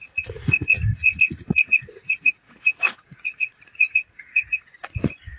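Hand-played tapcha quail call sounding short high paired pips, about two pairs a second, imitating a female quail to lure wild quail toward a net. A few soft low thumps come from the hand working the call.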